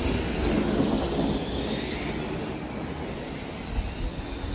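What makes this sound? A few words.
RC car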